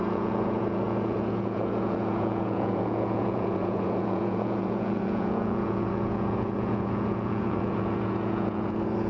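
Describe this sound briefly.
Powered parachute's engine and propeller running steadily in cruising flight, an even hum at constant pitch.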